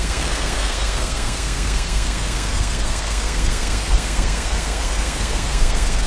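Steady storm noise through an outdoor webcam's microphone: an even hiss over a deep rumble that swells a little now and then.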